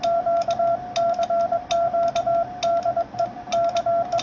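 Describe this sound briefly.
Morse code CQ call sent on an amateur radio CW transmission, heard as a single beep tone keyed on and off, with sharp clicks along the way.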